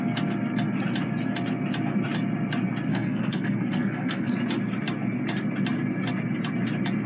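Steady, regular ticking, about four ticks a second, over a low steady hum.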